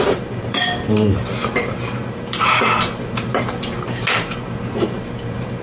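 Metal spoon and chopsticks clinking and scraping against ceramic bowls during a meal: a few separate sharp clinks, the loudest about half a second in with a short ring after it.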